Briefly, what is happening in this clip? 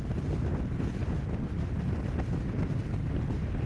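Heavy wind rushing and buffeting over the microphone of a camera on a car moving at speed, with road noise underneath: a loud, steady roar.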